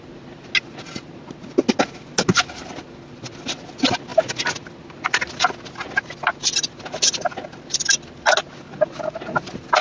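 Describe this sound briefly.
Clicks and light knocks of pine boards and plastic one-handed bar clamps being handled and set against each other.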